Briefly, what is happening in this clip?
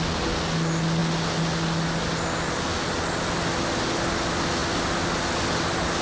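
Motor and propeller of an Extra 330L radio-controlled model airplane, heard from its onboard camera, running steadily with wind rushing over the microphone.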